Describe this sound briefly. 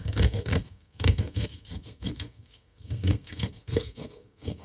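Kitchen knife cutting a masu salmon into fillets on a wooden cutting board.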